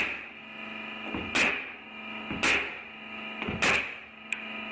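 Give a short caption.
Pneumatic coil nailer firing nails through plywood flooring into 2x4 framing.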